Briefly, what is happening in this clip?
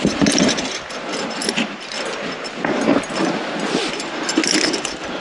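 Metal climbing gear clinking and jangling on a harness, mixed with irregular scraping and rustling of hands, climbing shoes and clothing against granite while crack climbing on a rope.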